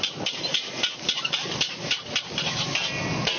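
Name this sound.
wok and ladle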